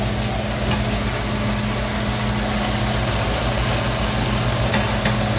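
Steady low hum under a soft, even hiss of beef cooking in a pot on an electric stovetop, with a few faint ticks.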